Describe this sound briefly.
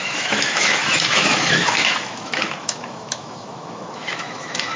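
Traxxas Summit electric RC truck's motor and gearing whining, the pitch rising and falling with the throttle, along with its tyres on rock and gravel.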